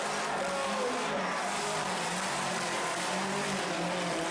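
Small car engine revving hard under load over rough dirt, its pitch repeatedly rising and falling, over a steady hiss of noise.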